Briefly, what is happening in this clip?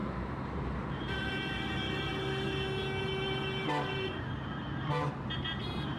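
Heavy diesel engines from a road-milling machine and passing trucks drone steadily amid road traffic.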